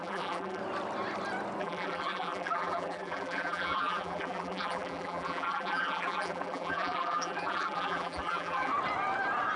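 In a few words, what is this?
gull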